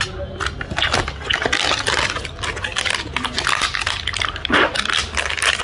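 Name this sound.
plastic wrapper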